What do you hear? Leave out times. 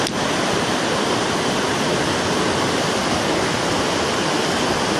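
Mountain stream running high after days of rain, a steady rush of water over stones and riffles. A few short clicks are heard over it.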